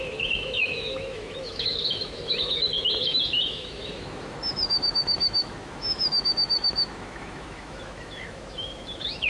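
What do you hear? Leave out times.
Tits calling.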